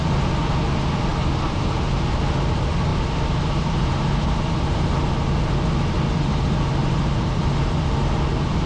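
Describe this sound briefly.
Helicopter in flight: a loud, steady engine and rotor drone with a strong low tone under a broad hiss, unchanging throughout.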